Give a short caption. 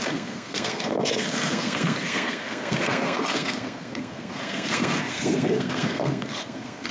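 Paper pages of a softcover coloring book being turned and smoothed flat by hand: a series of irregular rustles and swishes, some with a crisp edge.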